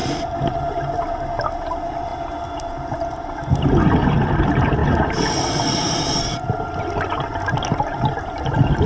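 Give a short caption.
Scuba diver breathing underwater through an Atomic regulator.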